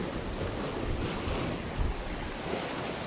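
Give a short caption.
Sea surf washing and foaming over shoreline rocks, with gusts of wind buffeting the microphone.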